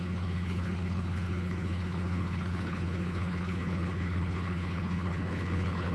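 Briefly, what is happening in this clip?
Bulldozer diesel engine running at a steady, unchanging speed, a loud deep hum with no rise or fall in pitch.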